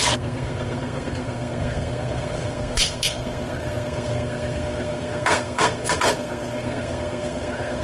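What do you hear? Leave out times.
Metal slotted turner knocking and scraping against a metal wok as vegetables are stir-fried.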